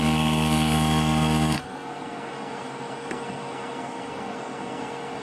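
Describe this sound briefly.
Duratool ZD915 desoldering station's vacuum pump running in four bursts as the desoldering gun sucks molten solder from the board's joints.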